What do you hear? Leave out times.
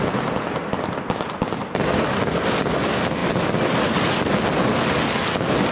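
Steady crackling noise with many small pops and clicks.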